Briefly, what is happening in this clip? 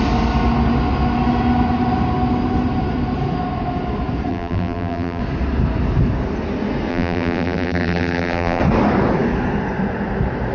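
Diesel locomotive of an engineering train running past.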